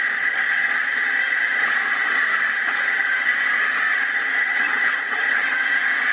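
Off-road buggy driving along a dirt track: a steady, loud drone of engine, wind and tyre noise picked up by a camera mounted beside the front wheel.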